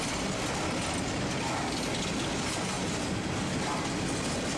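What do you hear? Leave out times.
Freight train of aluminium coal gondolas rolling past at close range: steady noise of steel wheels running on the rails, with no letup.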